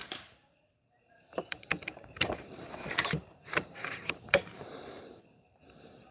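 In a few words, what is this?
air rifle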